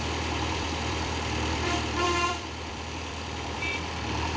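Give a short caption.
JCB 3DX backhoe loader's diesel engine running steadily as the machine works, with a few short knocks.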